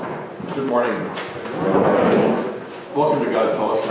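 A man speaking in short phrases, with a brief rustling noise between them about two seconds in.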